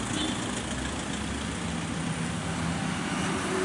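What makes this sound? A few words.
bus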